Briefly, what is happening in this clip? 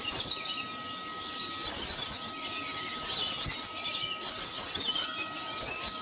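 A dense chorus of many aviary birds, among them parrots, chirping and squawking.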